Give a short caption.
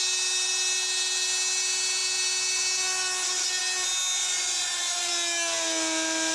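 Handheld electric power tool cutting holes in thin-wall PVC pipe.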